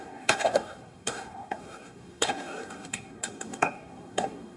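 Slotted metal spatula scraping and tapping a non-stick pan as thick masala paste is scraped out into a pressure cooker: irregular scrapes and sharp metal clicks.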